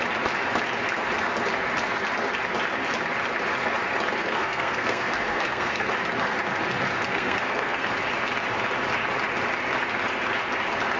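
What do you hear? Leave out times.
Audience applauding.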